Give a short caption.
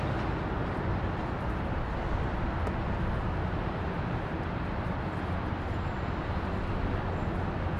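Steady wind rumble on the microphone and road noise from a vehicle moving along a paved road.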